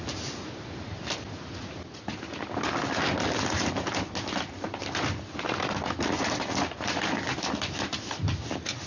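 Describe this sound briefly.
Rolls of gift-wrapping paper crinkling and rustling as they are handled and knocked about, with scattered light taps.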